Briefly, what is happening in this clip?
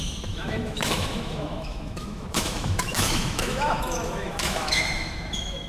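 Badminton play in a large, echoing sports hall.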